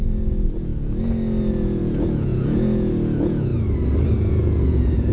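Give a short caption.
Motorcycle engine slowing down.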